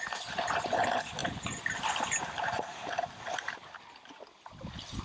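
Someone wading through wet marsh grass and shallow water: irregular squelching, splashing steps with the crackle and rustle of grass stems, thinning out about four seconds in.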